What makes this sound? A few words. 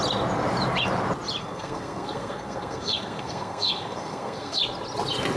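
songbird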